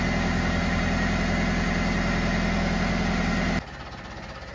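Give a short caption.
Narrowboat's diesel engine running steadily while cruising, a loud, even low throb.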